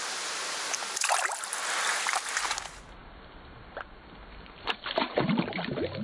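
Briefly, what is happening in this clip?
Small forest stream running and trickling over a beaver dam.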